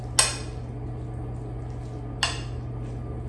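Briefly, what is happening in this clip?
Metal spoon clinking against a glass bowl while noodles are stirred.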